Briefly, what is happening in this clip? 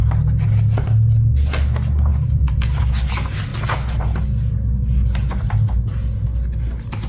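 Paper pages of a picture book being turned and smoothed flat by hand, rustling and crinkling, with a few sharp snaps along the way.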